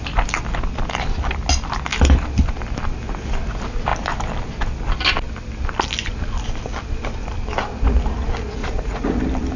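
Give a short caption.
Close-miked eating: chewing and biting on handfuls of rice and curry, with many small sharp mouth clicks and smacks coming irregularly.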